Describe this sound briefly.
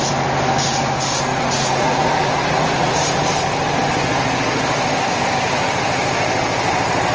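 Steady hum of an air compressor running.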